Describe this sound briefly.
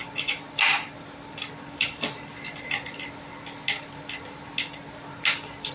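Small screwdriver driving screws into the plastic printhead carriage of an HP OfficeJet 8600, making scattered light clicks and ticks with one sharper click.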